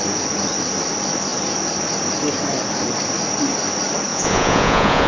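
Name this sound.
insects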